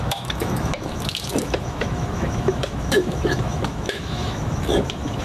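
Several people shotgunning cans of drink at once: liquid gushing and splashing out of the opened cans as they chug, with many sharp clicks mixed in.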